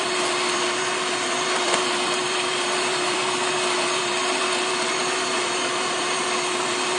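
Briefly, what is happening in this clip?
Electric hand mixer on its stand running steadily at one speed, its beaters whipping eggs in a stainless steel bowl until foamy: a constant motor drone with one steady tone.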